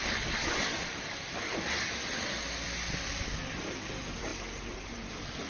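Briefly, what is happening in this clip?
High-pressure water jet from a pressure-washer lance hissing steadily as it sprays the metal grille and bumper of a truck, with a low pump hum underneath.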